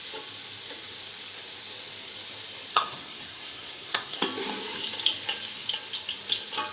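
Potatoes frying in hot oil in a steel pot with a steady sizzle, while a metal ladle lifting them out clinks and scrapes against the pot: a single clink early, another in the middle, then a run of clinks and scrapes in the second half.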